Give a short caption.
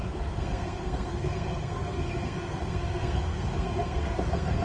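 A coal train's hopper wagons rolling steadily past on the rails: a continuous rumble and clatter of steel wheels.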